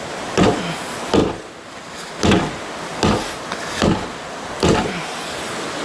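A large knife chopping into a green sapling: six sharp, even blows about three-quarters of a second apart, ending about four and a half seconds in.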